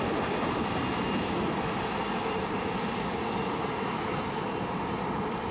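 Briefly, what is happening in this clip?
Aircraft engine noise, a steady loud rumble: first the jet engines of a Boeing 737 airliner on the runway.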